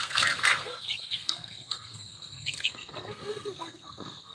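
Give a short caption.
Chickens clucking softly on and off.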